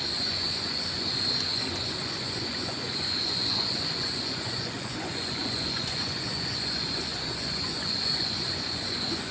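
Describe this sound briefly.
A steady, high chorus of night insects trilling over the even rush of a river.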